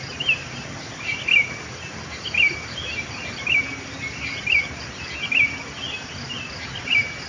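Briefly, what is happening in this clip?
Sooty-headed bulbuls (kutilang) calling in a lively morning chorus.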